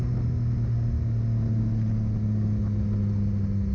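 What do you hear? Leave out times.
Yamaha MT-09's three-cylinder engine through a Scorpion full exhaust system, pulling steadily on the open road. Its pitch climbs slowly and drops back a few times at shifts or throttle lifts, over steady wind and road rush.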